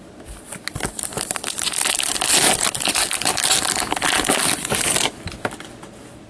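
The wrapper of a 2015-16 Upper Deck Champs hockey card pack being torn open and crinkled by hand: a dense crackling that builds about half a second in, runs for about four seconds and stops suddenly.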